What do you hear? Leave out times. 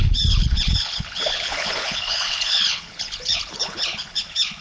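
A large colony of waterbirds calling continuously: many short, overlapping, high-pitched calls.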